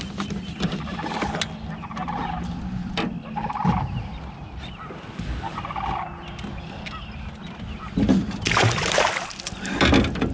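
Distant birds giving several short calls over a low steady hum, with a couple of louder sudden noises near the end.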